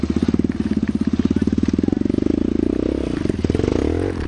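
Trail bike engine, fitted with a racing CDI and racing ignition coil, revving under load while climbing a rocky trail. The firing rate quickens and rises in pitch through the middle, then drops off near the end.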